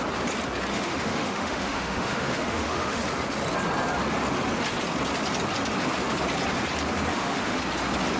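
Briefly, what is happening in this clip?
A Himalaya-style carnival ride running, its sleigh cars rumbling and clattering steadily as they whirl around the circular track.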